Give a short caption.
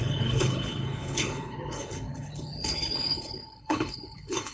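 A mechanic's hands handling a scooter tyre, inner tube and steel wheel rim: rubber rubbing and several knocks and clicks.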